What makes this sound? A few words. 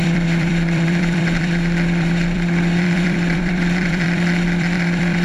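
motorcycle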